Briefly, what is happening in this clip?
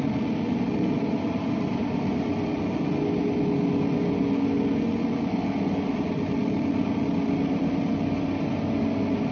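Electric guitar run through two chains of effects pedals, producing a dense, steady low drone with a rapid flutter that holds throughout.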